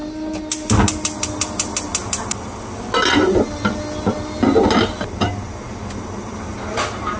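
A pot is set down on a gas hob's grate with a knock. Then the hob's igniter clicks rapidly, about five clicks a second for nearly two seconds, as the burner is lit. A glass pot lid clatters twice, set onto the pot and lifted again.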